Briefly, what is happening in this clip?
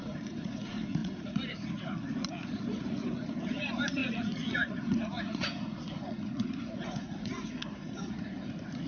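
Sounds of a small-sided football match on an artificial pitch: players' scattered shouts and calls, with sharp knocks of the ball being kicked now and then.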